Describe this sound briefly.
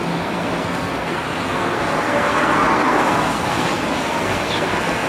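Steady rushing wind and road noise from riding an electric bike along a city street.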